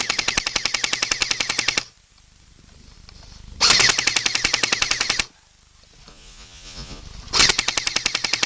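Airsoft gun firing three full-auto bursts, about a dozen shots a second: a two-second burst, a shorter one, and a longer one still going at the end.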